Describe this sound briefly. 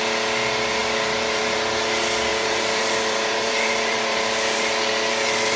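Compact WAP Ágil electric pressure washer running steadily under load, driving a snow foam lance, with the hiss of foam spraying out.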